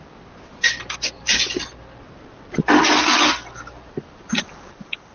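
Handling noise from a plastic embroidery hoop being loosened and taken apart. A few light clicks and rubs, with a short, louder rush of noise about two and a half seconds in.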